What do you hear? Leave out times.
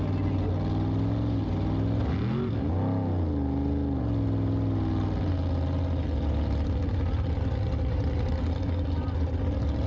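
Drag-racing cars' engines running at the starting line, a loud steady rumble.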